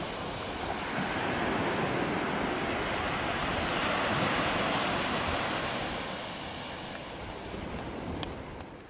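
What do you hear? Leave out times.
Sea surf breaking and washing up the shore, swelling and easing with each wave.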